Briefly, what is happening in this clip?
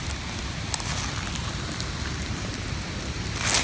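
Steady low rumble of wind on the microphone outdoors, with light rustling of leaf litter and twigs as a hand moves among them.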